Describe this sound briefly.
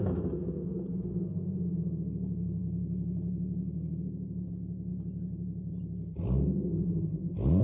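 1997 Jeep Grand Cherokee ZJ's 4.0-litre straight-six running through an exhaust with no catalytic converter and a welded dual-chamber muffler, an off-brand Flowmaster 40 copy. It idles steadily and is revved several times.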